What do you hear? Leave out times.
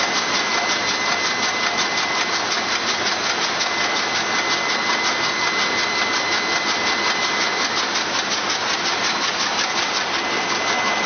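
Engine-room din from a running MAN B&W 6S50MC-C six-cylinder two-stroke marine diesel main engine: a loud, steady mechanical clatter with rapid, even ticking and a faint steady high whine.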